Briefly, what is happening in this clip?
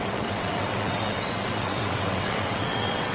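Steady industrial machine-shop noise from powered machinery: a dense running hum with several steady tones, and short higher tones at varying pitches coming and going.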